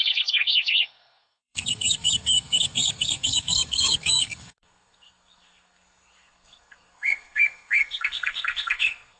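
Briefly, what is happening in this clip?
Birds chirping and trilling in a string of separate bursts, each of rapid repeated high notes, several different calls one after another, each cut off sharply with short silences between.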